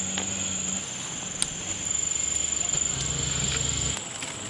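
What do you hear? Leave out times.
A small motor running at changing speed, under a steady high-pitched whine.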